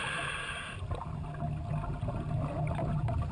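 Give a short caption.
Underwater, a scuba diver breathes out through the regulator.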